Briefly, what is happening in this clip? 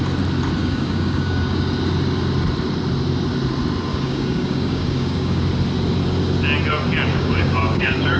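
A steady low mechanical hum, like a motor running, throughout.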